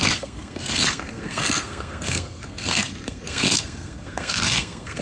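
Metal rod scraping and raking through charred ash, embers and broken clay pot shards, in repeated rasping strokes a little more than one a second.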